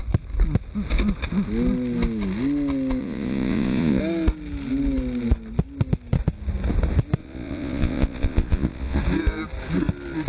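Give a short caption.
Fireworks shells launched and bursting at close range in a dense barrage.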